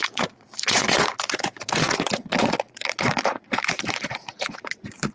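Foil trading-card pack wrapper being torn open and crumpled by hand: irregular crinkling and tearing, loudest about one and two seconds in, trailing off near the end.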